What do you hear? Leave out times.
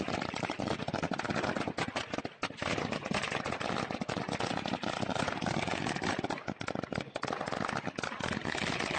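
A long string of firecrackers going off on the road.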